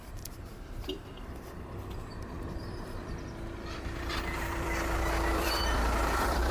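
Engine of a large goods truck approaching from behind, a low rumble that grows steadily louder through the second half.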